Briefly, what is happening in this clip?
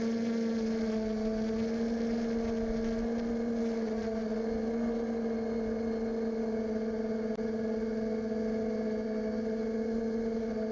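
Steadidrone multirotor's electric motors and propellers humming steadily, picked up by the GoPro riding on the drone.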